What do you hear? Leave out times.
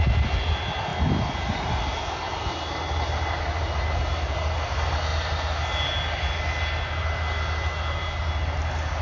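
Boeing 727's Pratt & Whitney JT8D jet engines running as the aircraft rolls along the runway: a steady low rumble with a high whine.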